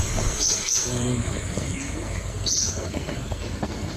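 Short, sharp bird chirps, two in quick succession and a third about two seconds later, over a steady high-pitched insect drone.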